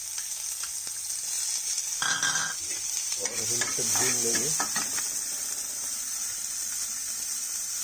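Chopped onions and cumin frying in ghee in a metal kadai, a steady sizzling hiss. Between about one and a half and four and a half seconds in, a long steel ladle stirs them, scraping against the pan.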